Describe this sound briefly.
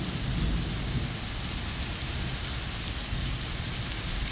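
Heavy rain pouring steadily onto pavement and parked cars, a dense, even hiss.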